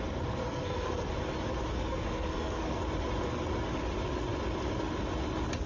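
Condensate pump running, its motor humming steadily as it pumps water out of its reservoir, then shutting off near the end. It empties promptly, a sign that the pump is working properly. A steady low rumble runs underneath.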